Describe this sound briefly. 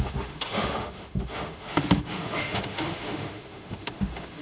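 Handling noises as a plastic tub of drained water is eased out from under cut copper pipes: scattered knocks and clunks with scraping and rubbing in between.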